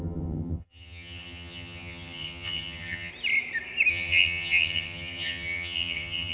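A low rumble that cuts off abruptly about half a second in, then birds chirping: many overlapping high, arching whistled notes that fade in and keep on, with a few louder calls in the middle.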